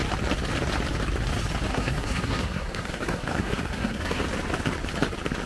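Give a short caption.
Heavy rain falling on a tent: a steady hiss of drops with many small, sharp taps scattered through it.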